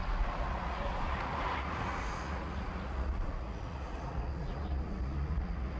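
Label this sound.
engine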